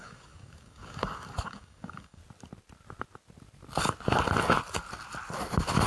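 Handling noise from fingers gripping and rubbing an LG 360 camera right at its microphone: scattered clicks and scrapes that turn into a louder, dense crackle of rubbing and knocks about four seconds in.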